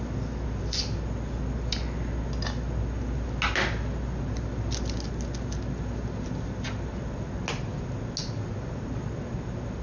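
Desk-top handling of planner paper, stickers and pens: a few scattered sharp clicks and taps, the loudest about three and a half seconds in, over a steady low hum.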